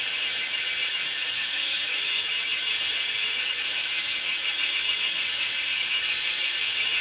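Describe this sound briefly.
Steady chorus of insects chirring.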